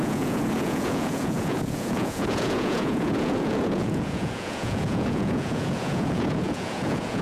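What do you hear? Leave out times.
Niagara Falls' water plunging in a loud, steady roar, with wind buffeting the analog camcorder's microphone.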